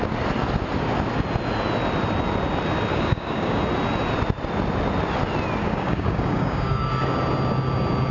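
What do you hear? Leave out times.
Brushless electric motor and propeller of a HobbyKing Bixler RC glider whining under throttle, heard through heavy wind rush on the onboard camera.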